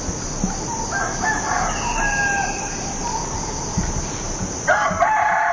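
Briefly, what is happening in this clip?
Roosters crowing again and again, their calls at times overlapping, with a steady high-pitched drone underneath.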